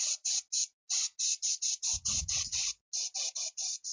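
Airbrush spraying black primer onto a miniature in short hissing bursts, about four or five a second, with a low bump about halfway through.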